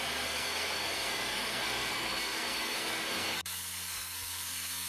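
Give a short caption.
Table saw running steadily while a small piece of wood is fed into the blade.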